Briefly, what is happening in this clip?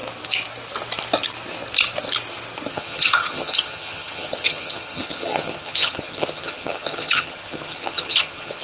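Close-miked chewing of fried milkfish (bangus), with crisp little crunches and wet mouth clicks coming at irregular moments.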